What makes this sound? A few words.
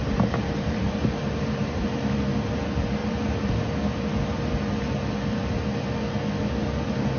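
power saw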